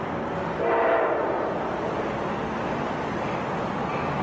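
Approaching Amtrak diesel passenger train, with a short horn blast about a second in over a steady rumble from the train.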